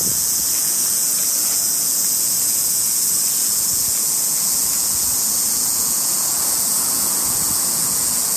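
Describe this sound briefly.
A steady, high-pitched drone of a summer insect chorus.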